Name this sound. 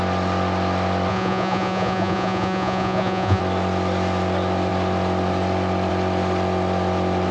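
outboard motor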